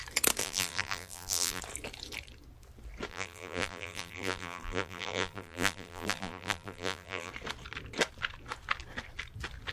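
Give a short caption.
Close-miked eating: bites into sausages dipped in cheese sauce and steady chewing.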